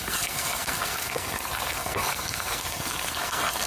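Chicken curry sizzling in a metal pot while a metal spoon stirs it, with scattered scrapes and clicks and one sharp clank of the spoon against the pot about two seconds in.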